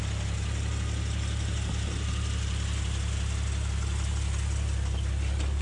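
Jeep Grand Cherokee's engine running at low revs, a steady low hum, as the SUV crawls slowly over a rock ledge.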